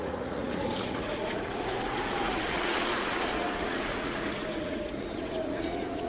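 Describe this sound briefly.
Sea surf.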